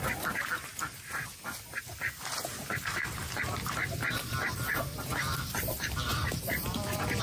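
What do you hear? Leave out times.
A small flock of ducks calling softly with short quacks as they walk.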